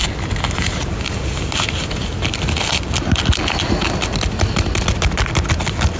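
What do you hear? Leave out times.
A paper sachet torn open and its powder shaken into a metal mug: light rustling and tearing.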